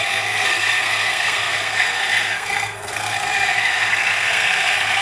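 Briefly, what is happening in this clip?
A turning tool cutting the outside of a spinning ash bowl blank on a wood lathe: a steady, loud shearing noise of wood being cut away, broken by a few brief lifts of the tool, over the lathe's steady low hum. It is the roughing stage that shapes the bowl's outside and foot.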